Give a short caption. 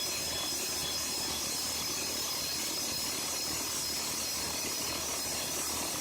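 Roxar hydraulic drifter (top-hammer rock drill) on an excavator-mounted drill rig, hammering steadily into hard granite: a loud, unbroken rapid hammering.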